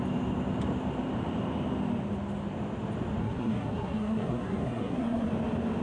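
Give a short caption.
Scania 164L 580's V8 diesel engine running under way downhill, heard from inside the cab with road noise.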